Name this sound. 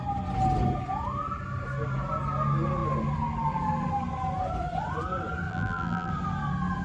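siren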